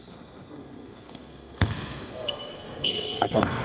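A basketball bouncing on a gym floor and sneakers squeaking as play starts, beginning with a sudden bounce about two seconds in after a quiet stretch.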